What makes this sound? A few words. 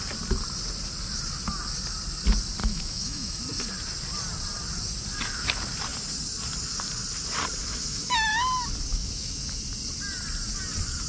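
cat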